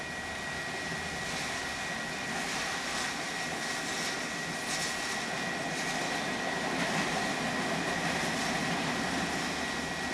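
A train rolling past a grade crossing, a steady rumble of wheels on rail that swells gently past the middle, with a thin steady high tone above it.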